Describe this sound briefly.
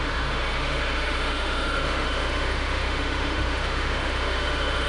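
A 1991 Honda Civic's 16-valve four-cylinder engine with dual-point fuel injection idling steadily.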